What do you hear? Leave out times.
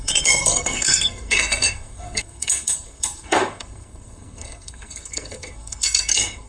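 A metal tool and small metal parts clinking against a glass jar in scattered clusters of sharp clinks.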